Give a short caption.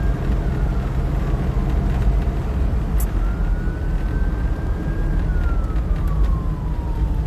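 Fire truck siren wailing, each cycle rising quickly and falling slowly, over the steady road rumble inside a moving car's cabin.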